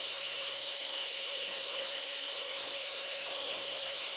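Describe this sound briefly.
Axminster Trade AT406SS scroll saw running steadily, its Pegas number 4 spiral blade cutting through a 10 mm wooden panel: a steady hum over an even, hissy sawing noise.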